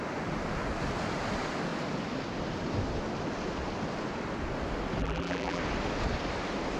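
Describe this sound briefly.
Rushing river water heard from a kayak, a steady rush that grows louder as the boat moves from moving flat water into whitewater rapids.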